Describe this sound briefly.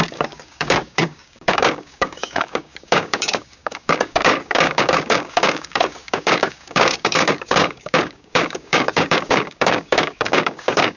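Cleavers chopping on thick round wooden chopping blocks in quick, uneven strikes, several knives at once, cracking through raw chicken feet and later cutting a root and lemongrass stalks.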